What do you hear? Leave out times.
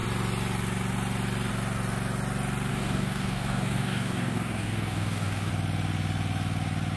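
Toro TimeCutter zero-turn riding mower's engine running steadily as the mower is driven across the lawn.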